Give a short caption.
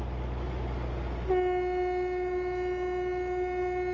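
Narrow-gauge train's horn sounding three long blasts over the steady rumble of the moving train.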